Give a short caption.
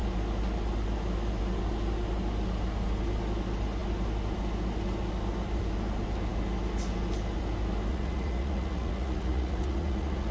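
Optare Solo single-decker bus's diesel engine pulling steadily under load on a hill climb, heard from inside the passenger saloon as a continuous low drone.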